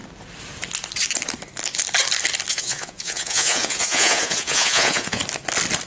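Foil wrapper of a Topps Chrome trading-card pack being torn open and crinkled by hand. The crackling starts about half a second in and carries on almost to the end.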